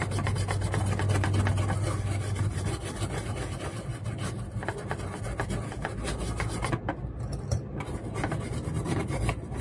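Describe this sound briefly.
A small stiff brush scrubbing rapidly back and forth over a graphics card's circuit board, with a few brief pauses. The brushing is cleaning corrosion left by water damage off the board's components.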